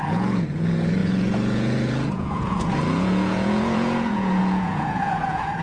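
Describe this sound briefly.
Ford Mustang 5.0 V8 revving up and down hard through a drift, with tyres squealing steadily as the car slides sideways. The squeal breaks off briefly a couple of times. Heard from inside the car.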